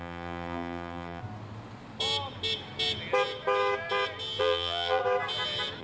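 Car horns honking in a rapid series of short toots from cars driving slowly past, starting about two seconds in.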